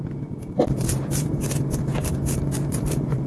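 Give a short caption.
Moringa (malunggay) leaves being stripped off their stems by hand into a bowl.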